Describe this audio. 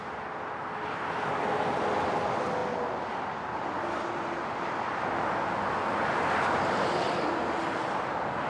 Soundscapes > Other
A morning recording of the M6 Motorway.